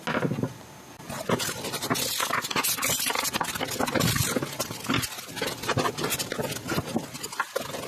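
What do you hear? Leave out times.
A small wooden coffee-scoop clip being wiped and rubbed with a cloth rag: scratchy rustling with many small clicks and knocks of the wood in the hand.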